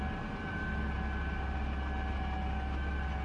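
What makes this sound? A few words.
tractor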